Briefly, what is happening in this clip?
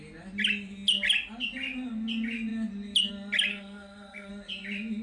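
Caged songbird singing a quick run of sharp chirps, each sweeping down in pitch.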